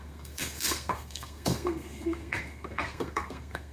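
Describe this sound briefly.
Plastic baby powder bottles being handled while a sticker seal is picked off a bottle top.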